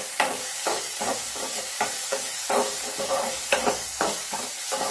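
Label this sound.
stirring pan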